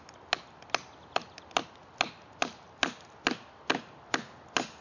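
Light, evenly paced knocks of a wooden baton on the spine of a Helle Temagami knife, about two strikes a second, splitting a stick and driving the blade through a knot.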